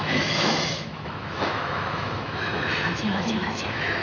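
A woman huffing and breathing hard, with short muttered words.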